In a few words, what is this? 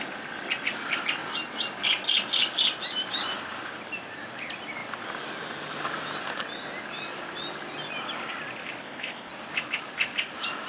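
bird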